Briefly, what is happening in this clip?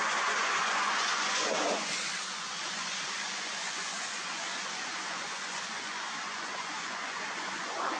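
Swollen, fast-flowing creek: a steady rushing of water.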